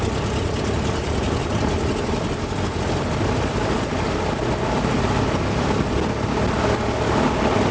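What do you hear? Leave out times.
New Standard biplane's engine running steadily, heard from inside the open passenger cockpit as a loud drone mixed with rushing air.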